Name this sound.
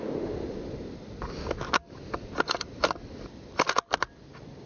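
rifle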